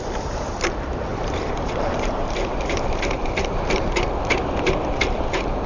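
Shimano Stradic 5000 spinning reel being cranked to retrieve a lure, a steady run of quick light clicks, with one sharper click about a second in.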